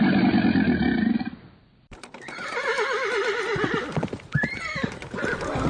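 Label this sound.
alligator, horse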